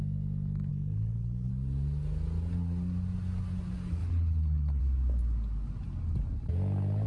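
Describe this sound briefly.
Seat Ibiza FR 1.0 TSI three-cylinder turbo petrol engine, breathing through a straight-piped catback exhaust with no resonator or silencers, revving and accelerating loudly, its pitch climbing and falling several times.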